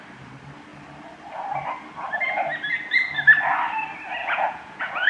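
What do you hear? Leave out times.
Coyote vocalizations.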